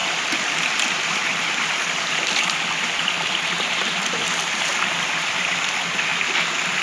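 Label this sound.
frying meat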